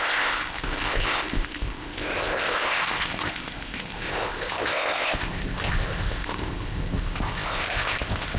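Lake water washing and lapping in the shallows, in swells that come and go every couple of seconds, with small clicks and a faint steady low hum underneath.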